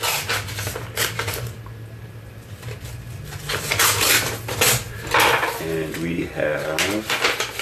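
A paper mailing envelope being opened and handled: two spells of paper rustling and crinkling, the second about four seconds in.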